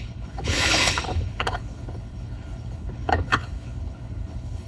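Metal transmission cover scraping and clinking as it is worked loose and lifted off an automatic transmission case: a short scrape about half a second in, then a few sharp metal clinks, the loudest near the end.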